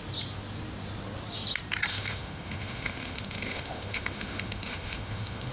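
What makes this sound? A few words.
rooster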